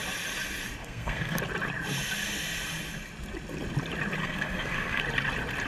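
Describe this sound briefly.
A scuba diver breathing through a regulator underwater: a hiss on each inhale alternating with a bubbling rush on each exhale, over and over. A steady thin high tone runs underneath.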